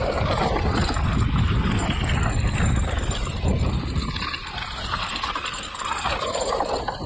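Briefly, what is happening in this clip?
Hardtail e-mountain bike rolling down a rough dirt and stony trail: steady tyre and rattle noise from the bike over the bumpy ground.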